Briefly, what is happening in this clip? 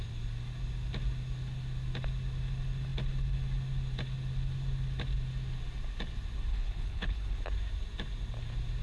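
Car cabin while driving slowly on a snow-covered road: a steady low engine hum and road rumble, the hum stepping up and down a little in pitch.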